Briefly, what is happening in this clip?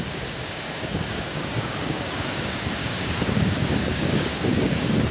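Choppy sea waves washing over a rocky shore and sandy shallows, with wind buffeting the microphone.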